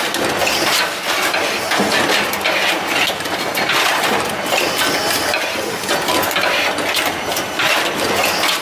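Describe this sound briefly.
Power strip automatic assembly machine running: a continuous, dense clatter of mechanical clicks and knocks as its mechanisms move and press the plastic socket housings.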